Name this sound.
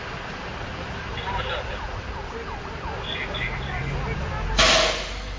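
traffic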